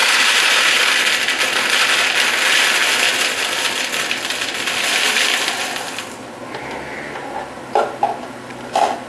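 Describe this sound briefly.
Dry macaroni poured into a plastic Tupperware microwave pasta cooker.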